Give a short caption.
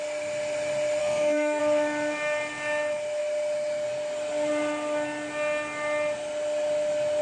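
CNC router spindle cutting a scroll pattern into a wooden board, with a steady high whine.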